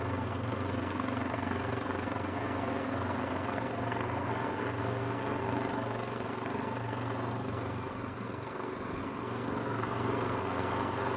Silverstone Circuit, Towcester, UK - day of champions 2013 ... pit lane walkabout ...
day of champions ... silverstone ... pit lane walkabout ... rode lavaliers clipped to hat to ls 11 ...
England, United Kingdom, 29 August 2013, 14:08